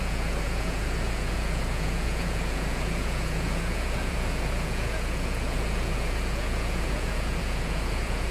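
Rushing whitewater of a fast, flooded river rapid together with heavy rain: a steady noise with a deep rumble underneath.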